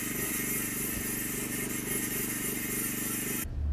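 Angle grinder with a sanding disc grinding engraved lettering off a stone memorial slab, a steady hiss with a generator engine running underneath. The sound breaks off sharply shortly before the end.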